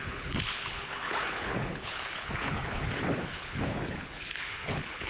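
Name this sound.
ice skates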